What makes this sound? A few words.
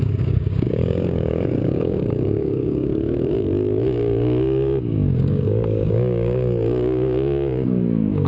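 dirt bike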